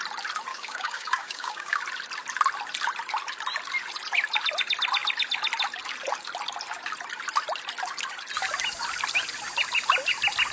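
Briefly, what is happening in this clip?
A small stream trickling steadily.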